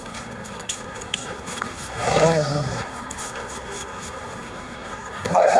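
German shepherd vocalizing twice: a call lasting about a second, about two seconds in, then a shorter, louder call near the end.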